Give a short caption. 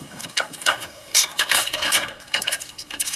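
Steel tube frame and its mounting bolt being handled and fitted by hand: irregular metal clinks, knocks and scrapes, some louder than others, with short pauses between.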